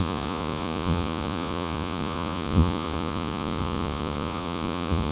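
Steady rushing of flowing water, with a few soft low thumps, the loudest about two and a half seconds in.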